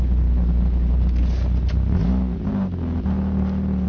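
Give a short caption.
Chevrolet Beretta engine running with no muffler, its exhaust loud and rumbling inside the cabin while driving slowly.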